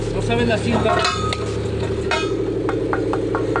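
Light metallic clinks and taps from a four-inch steel pipe and its elbow being handled and fitted on a pipe stand, with a run of quick taps past the middle. A steady engine hum runs underneath.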